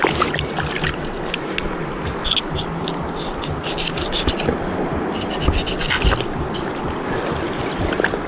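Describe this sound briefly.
Knife cutting and scraping at a freshly caught tuna's gills to bleed it, with wet handling, splashing water and scattered small knocks throughout.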